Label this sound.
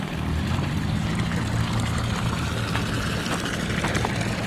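motor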